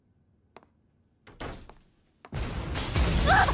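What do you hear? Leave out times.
Light footsteps.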